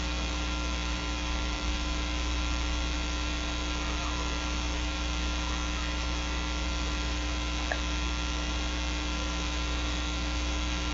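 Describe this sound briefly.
Steady electrical mains hum made of many fixed tones, with a strong low drone underneath, and a few faint clicks.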